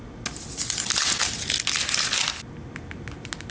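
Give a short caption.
Unboxing handling noise.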